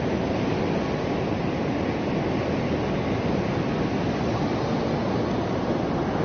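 Steady ocean surf, with wind on the microphone adding a low rumble.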